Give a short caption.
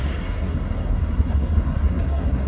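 Low, steady rumble of a 2017 Toyota Corolla's four-cylinder engine running, heard from inside the cabin.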